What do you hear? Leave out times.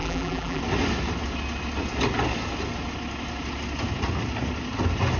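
Mack LR garbage truck's engine running steadily while its Labrie Automizer automated side arm dumps a trash cart into the hopper and lowers it back to the curb, with several knocks and clatters of the cart and falling trash.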